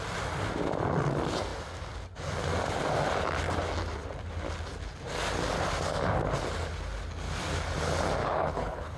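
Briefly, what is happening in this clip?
A soapy sponge squeezed and released in a basin of thick suds.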